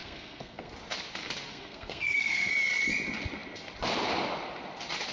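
Fireworks going off: scattered crackling pops, a high, slightly falling whistle lasting about a second from a whistling firework, then a loud bang about four seconds in.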